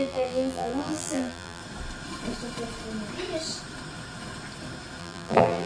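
Butter-and-sugar syrup boiling with a soft hiss in a glass-lidded frying pan of popcorn kernels; no kernels are popping yet. Indistinct voices come in over it during the first second or so and again near the end.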